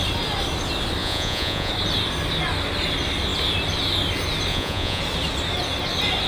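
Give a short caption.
Many birds chirping at once in a continuous high chorus of quick, short chirps, over a low steady background rumble.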